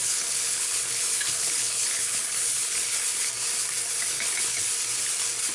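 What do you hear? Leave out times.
Shredded bellflower root (doraji) sizzling in a mix of sesame oil and cooking oil in a nonstick wok, a steady hiss, while wooden chopsticks stir it with small scattered ticks and scrapes.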